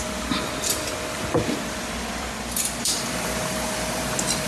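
A few light knocks and clicks of a small drinking glass against a wooden cutting board as fried plantain slices are pressed flat into tostones. The sharpest click comes about three seconds in, over a faint steady hum.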